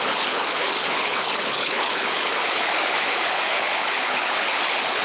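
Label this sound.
aircraft engine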